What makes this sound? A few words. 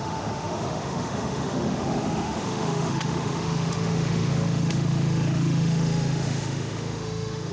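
engine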